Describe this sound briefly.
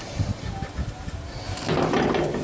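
Scattered metallic clinks, knocks and scrapes of hand tools and suspension hardware being handled while a front lower control arm is fitted.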